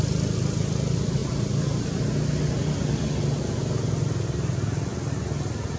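Steady drone of a motor vehicle engine running, easing off slightly near the end.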